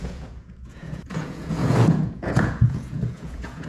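Cardboard boxes being handled: an inner box slid out of an outer box and its flaps pulled open, with cardboard scraping and rustling, loudest about two seconds in.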